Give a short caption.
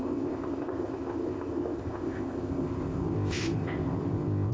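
Passenger lift travelling: a steady low hum inside the cabin.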